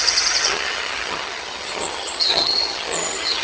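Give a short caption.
Double-headed steam train working hard as it approaches from a distance, its exhaust a steady, noisy chuffing. Birds sing and chirp over it, with short trills.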